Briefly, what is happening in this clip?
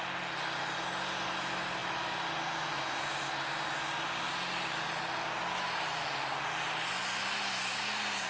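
Modified diesel pulling tractor running flat out under load as it drags a weight-transfer sled. The engine runs loud and continuous, its pitch rising and falling several times through the pull.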